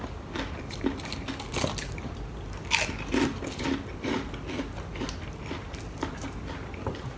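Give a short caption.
Close-up crunching and chewing of crisp fried dried fish eaten with rice by hand, in irregular crackles and bites.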